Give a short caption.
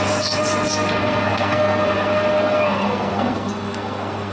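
Metal lathe running with a steady whine.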